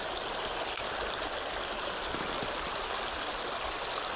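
Shallow river water running steadily, a faint even rush, with a single sharp click about a second in.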